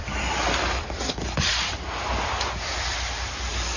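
A cardboard box slid and turned by hand on carpet: continuous rubbing scrape with a few light knocks.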